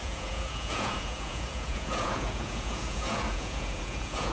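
Southern Pacific GS-4 4-8-4 steam locomotive No. 4449 working slowly, its exhaust chuffing about once a second, four beats in all, over a steady hiss of steam.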